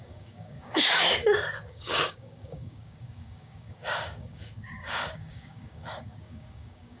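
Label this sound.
sneeze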